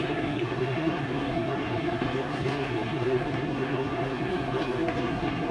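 Steady hum of an air fryer's fan running, holding one constant pitch.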